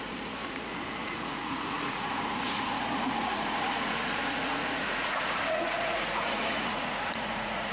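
Heavy vehicle's diesel engine running steadily at a demolition site, a low even hum with a steady rush of noise over it.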